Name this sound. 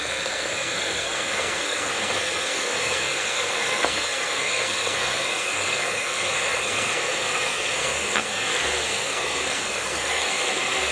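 electric mixer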